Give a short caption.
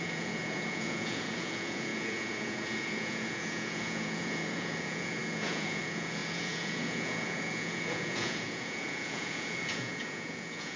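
CFS SX400 vertical bagging machine running.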